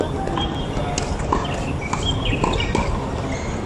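Outdoor hard tennis court ambience: scattered sharp knocks at irregular intervals, with a few brief high squeaks in the middle.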